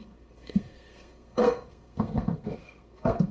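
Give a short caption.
A glass salad-dressing shaker bottle and its plastic top being handled: a sharp click.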